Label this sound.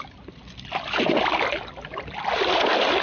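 water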